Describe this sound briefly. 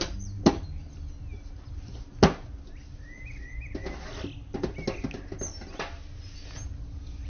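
Sharp clicks and knocks of sugar cubes and a metal sugar tin being handled.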